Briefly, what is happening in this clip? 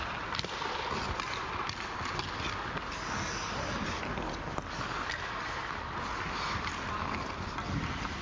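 Ice hockey practice on the rink: skate blades scraping and carving the ice, with scattered sharp clacks of sticks and pucks.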